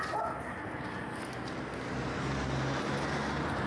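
A dog barking briefly near the start, over steady outdoor background noise, with a low hum swelling in the second half.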